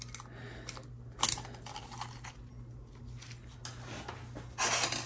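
Light metal clicks and ticks of a pick working in a GM TH400 planetary gear train as the selective washer is picked out, with one sharper click a little under one and a half seconds in. Near the end comes a louder, short scraping rustle lasting under a second.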